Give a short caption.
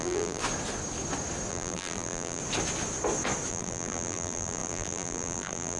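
Steady, high-pitched drone of insects in tropical forest.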